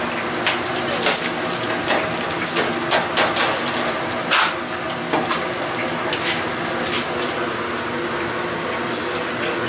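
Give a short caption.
Hot oil sizzling and bubbling in a deep fryer as battered pig's trotters fry in wire baskets, with a dense crackle throughout.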